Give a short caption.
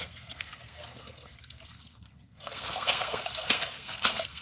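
Muddy paddy-field water splashing and sloshing as someone wades through it and pushes a woven bamboo fish trap through the shallows.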